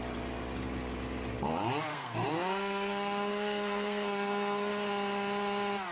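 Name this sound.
chainsaw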